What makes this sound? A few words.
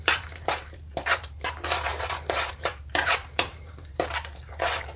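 spoon stirring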